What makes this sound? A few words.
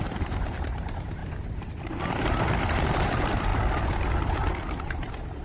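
pigeon wings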